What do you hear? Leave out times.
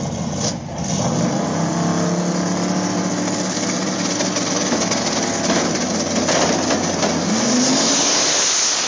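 Drag race cars running hard at high revs, with two loud launches down the strip.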